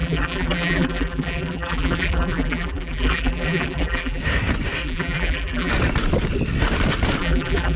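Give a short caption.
Mountain bike descending a rough forest dirt trail at speed: a constant, irregular clatter and rattle of the bike over roots and bumps, with tyres rumbling on the dirt.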